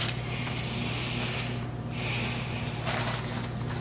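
Heavy breathing, a run of deep, hissing inhales and exhales through the nose and mouth between mouthfuls.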